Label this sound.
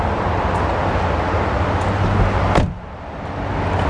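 car door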